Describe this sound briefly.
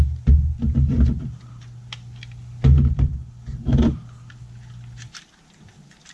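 Plastic knocks and clicks from handling an E46 BMW HVAC climate-control panel as its face is pressed back onto the unit, in several short bursts.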